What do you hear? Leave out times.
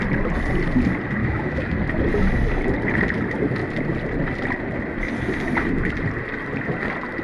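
Underwater drone running beneath the surface: a steady high whine over a bed of water noise, with scattered faint clicks.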